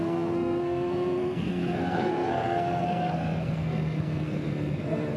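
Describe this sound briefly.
Motorcycle engine under way.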